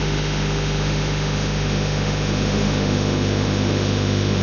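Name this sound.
mains hum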